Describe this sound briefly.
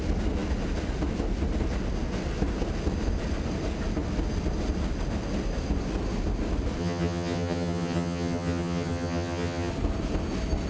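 New York City Subway 6 train on an elevated curve, its steel wheels squealing at several high pitches as it approaches and growing louder.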